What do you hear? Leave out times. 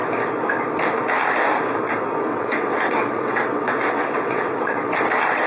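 Plastic magnetic letters clicking and tapping against a fridge door as a child sticks them on and shifts them about: small irregular clicks.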